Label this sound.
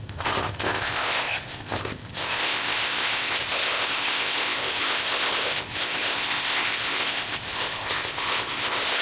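paper wrapping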